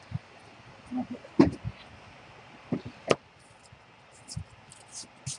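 Handling craft materials on a table: a few light knocks, then short, scratchy strokes in the last second and a half, a foam ink sponge rubbed along the edges of paper.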